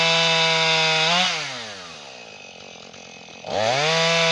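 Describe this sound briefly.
Two-stroke chainsaw bucking an oak log into blocks.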